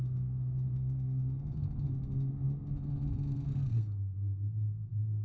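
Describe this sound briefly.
Pickup truck engine running steadily while towing a boat trailer, with a light hiss of tyres over the ground.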